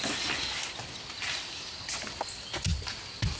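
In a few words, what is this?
knocks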